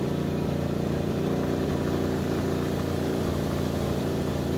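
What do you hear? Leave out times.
Twin-turbocharged 347 stroker small-block Ford V8 running on a hub dyno during steady-state tuning.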